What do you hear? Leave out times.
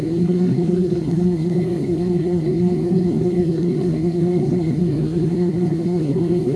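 Steady hum inside a jet airliner's cabin as it taxis with its engines near idle, a constant whine-like tone riding over a low rumble.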